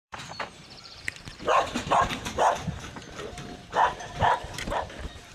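A dog barking in two bursts of three quick barks each, over quiet outdoor ambience.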